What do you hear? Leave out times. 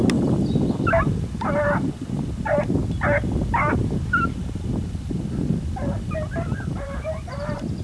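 A pack of hare-hunting hounds baying in the distance, a fast, irregular run of short barks as they work a hare's scent trail.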